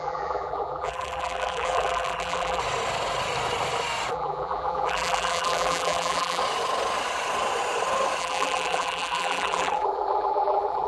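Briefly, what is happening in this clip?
Huina radio-controlled dump truck running, its electric drive motor and gearbox giving a steady mechanical whine.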